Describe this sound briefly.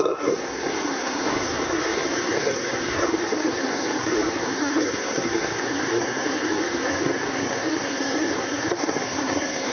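Electric stand mixer running steadily at one speed as it mixes a butter and egg-white cookie batter.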